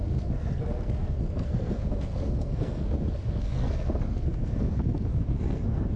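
Wind buffeting the microphone of a camera carried on a moving mountain bike: a steady low rumble with scattered short clicks and rattles.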